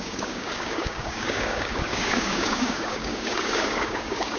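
Choppy lake water lapping in small waves, with wind rushing past, as a steady noise that slowly grows louder.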